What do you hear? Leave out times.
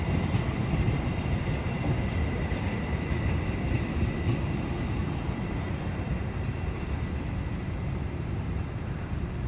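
Freight train's cargo wagons rolling past on the rails.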